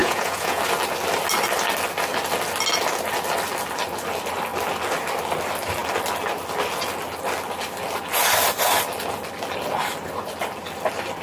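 Spicy rabokki sauce simmering and sizzling in a hot electric pan, with wooden chopsticks clicking as ramen noodles are lifted. Two louder noodle slurps come about eight and a half seconds in.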